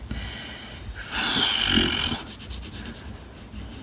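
A person breathes out audibly once, a sigh-like exhale lasting about a second. Near the end, a crayon scratches faintly on paper in short colouring strokes.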